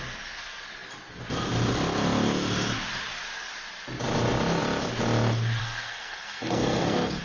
Plumber with jackhammer 3
Plumber with jackhammer breaks through the wall full of tiles
Recorded in the room with zoom H1n
wall, man-at-work, construction, shatter, plumber, Jackhammer, break, demolish, demolition